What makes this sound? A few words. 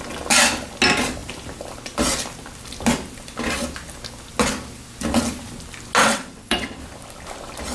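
ladle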